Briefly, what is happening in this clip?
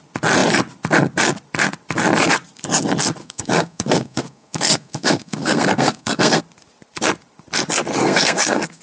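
A pen writing on paper.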